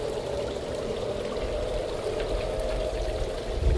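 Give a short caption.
Water from a small pump-fed garden pond waterfall splashing and trickling steadily into the pond.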